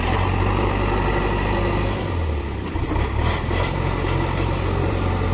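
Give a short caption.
JCB 3DX backhoe loader's diesel engine running as the machine drives and works its front loader bucket.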